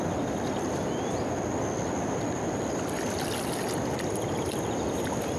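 River current running steadily over a shallow gravel bed, with a few light clicks about two and a half to four and a half seconds in.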